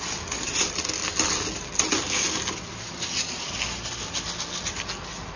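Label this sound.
plastic wrap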